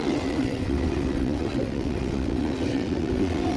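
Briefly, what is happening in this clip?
Double-stack intermodal freight train's well cars rolling past close by: a steady rumble with the wheels clicking over the rail joints.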